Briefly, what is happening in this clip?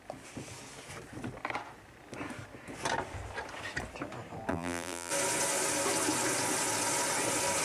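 Hands tightening plastic slip nuts on a PVC sink drain trap: scattered clicks and scrapes.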